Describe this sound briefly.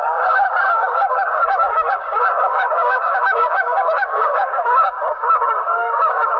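A flock of geese honking continuously.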